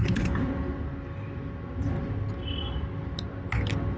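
Computer keyboard keystrokes: a quick run of several clicks just after the start, then two more near the end, with a quiet pause between.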